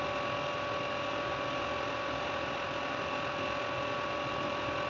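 Steady hiss with a faint, even electrical hum; no distinct handling sounds stand out.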